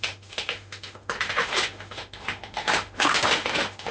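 A thin plastic crab-stick packet crinkling and crackling as it is torn open and handled. The crackling is irregular, loudest about one and a half seconds in and again about three seconds in.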